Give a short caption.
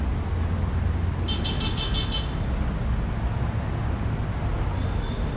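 Street traffic: a steady rumble of passing road vehicles.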